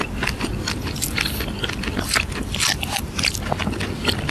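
Close-up chewing and mouth noises of a person eating baked mussels: a string of irregular small clicks.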